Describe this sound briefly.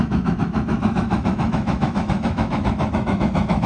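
BR Standard Class 4 2-6-4 tank locomotive 80078 working a train under steam.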